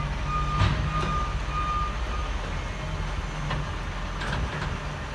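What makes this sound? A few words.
garbage truck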